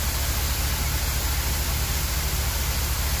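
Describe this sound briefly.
Floodwater pouring off a railroad bridge and splashing onto the flooded road below: a steady, heavy rush of falling water.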